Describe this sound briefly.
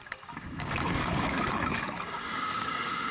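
A scuba diver breathing through a regulator underwater, heard from a camera near the diver's head.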